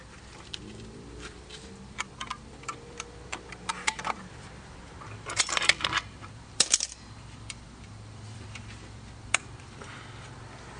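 Small metal clicks and clinks of pliers and locking C-clamp vise grips against a drum brake shoe's hold-down spring, cup and pin, with a denser, louder run of clicks about five and a half to six and a half seconds in as the tools come off the shoe.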